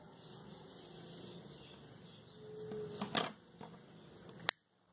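Small scissors snipping ribbon and the ribbon being handled, with a light clatter about three seconds in as the scissors are set down on the table and a sharp click near the end.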